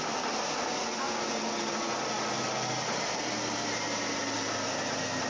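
Interior of a Sound Transit Link light rail car running through a tunnel: the steady rumble and hiss of the moving train, with a faint hum that slowly shifts in pitch.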